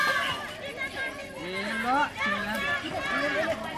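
Several people calling out and chattering at once, overlapping shouts from the spectators and players around a football pitch, fainter than a close voice.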